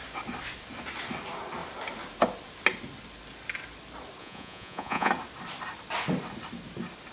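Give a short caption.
Screwdriver tightening screws that fix a top plate to a linear guide block: irregular small metallic clicks, ticks and scrapes of tool and screws, with a few sharper knocks.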